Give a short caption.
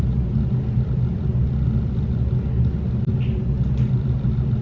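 A steady low rumbling hum, even throughout, with a couple of faint ticks over it.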